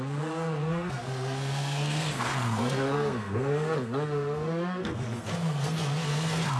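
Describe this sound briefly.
Rally car engines driven hard as several cars pass one after another, each revving up and dropping back sharply through gear changes, again and again.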